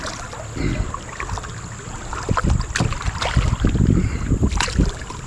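Wind buffeting the microphone on a kayak on a moving river, with a few short sharp knocks in the second half.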